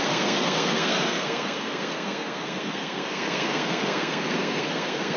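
Small surf waves washing in at the shoreline: a steady rushing noise, with some wind on the microphone.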